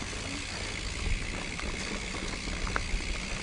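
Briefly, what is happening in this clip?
Mountain bike being ridden on a dirt trail: a low rumble with many small rattles and clicks from the tyres and bike over the ground.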